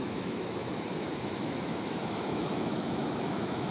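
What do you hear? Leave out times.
Ocean surf breaking and washing up on a sandy beach.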